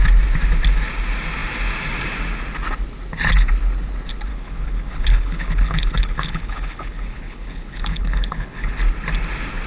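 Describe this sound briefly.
Wind rumble on a helmet camera's microphone with the rattle and clatter of a hardtail mountain bike riding fast down a rough dirt trail, broken by sharper knocks from bumps.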